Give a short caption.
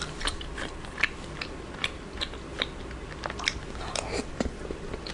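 Close-up mouth sounds of eating soft cream cake: wet chewing and lip smacks, with many small irregular clicks throughout.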